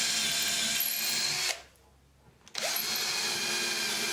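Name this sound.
drill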